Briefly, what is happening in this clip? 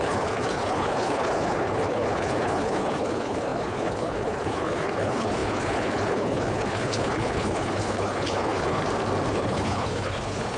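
Steady light rain with traffic on wet roads: vehicles pass with a rise and fall of tyre hiss several times.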